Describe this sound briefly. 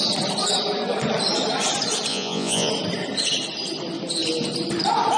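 Basketball game sounds on a gym court: sneakers squeaking in short high chirps, with a basketball bouncing on the floor.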